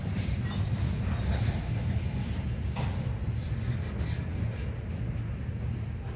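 Freight train of covered hopper cars rolling slowly past: a steady low rumble of steel wheels on rail, with a few sharper clanks scattered through it.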